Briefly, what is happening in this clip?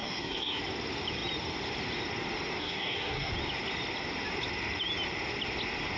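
Small birds chirping and twittering in many short, quick calls, over a steady outdoor hiss with a high insect-like drone.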